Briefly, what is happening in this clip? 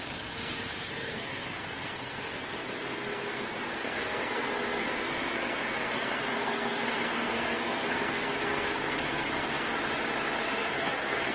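2015 Cummins ISX15 inline-six diesel engine on a test run, held at raised revs with a high turbocharger whistle.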